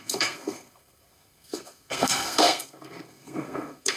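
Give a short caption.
Irregular clicks, knocks and scraping rustles of hands and tools working at a bonsai pot as the tree is secured with tie-down wire.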